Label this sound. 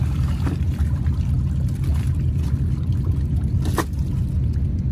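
water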